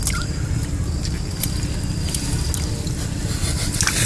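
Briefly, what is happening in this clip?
Bare hands groping through shallow muddy water and wet leaf litter.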